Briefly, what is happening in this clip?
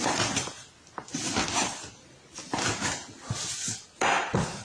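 Kitchen knife chopping grilled aubergine.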